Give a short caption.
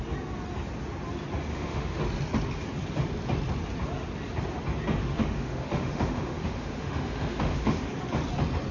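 Electric train running along the track.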